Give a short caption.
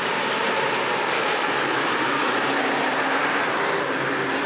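Roasted chickpeas rattling and rolling over a flat metal tray as it is handled, a dense, steady rattle.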